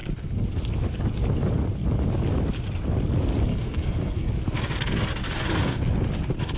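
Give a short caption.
Mountain bike running fast downhill on a rough gravel road.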